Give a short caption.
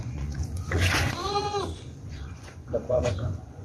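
Nagra goat kids bleating.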